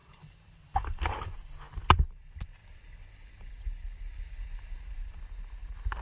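A boat running at sea: a steady low rumble with water rushing, and a single sharp knock about two seconds in.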